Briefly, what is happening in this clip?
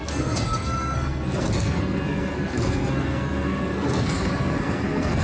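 Diesel engine of a Peterbilt 320 garbage truck running as it pulls up and stops, and its automated side-loader arm lifts a cart.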